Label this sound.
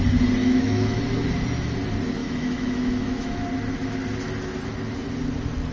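motor vehicle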